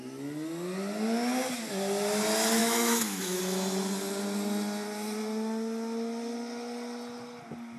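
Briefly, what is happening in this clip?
Sport motorcycle engine accelerating past.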